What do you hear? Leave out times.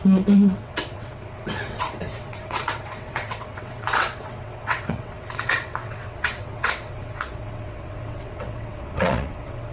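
Sharp clicks and cracks of cooked king crab leg shell being snipped with kitchen shears and broken apart by hand.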